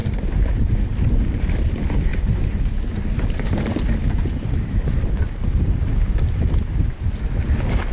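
Orange P7 steel hardtail mountain bike riding fast down a dirt forest trail. There is a steady low rumble of wind on the action camera's microphone and of tyres over the ground, with frequent short rattles and clatters from the bike over bumps.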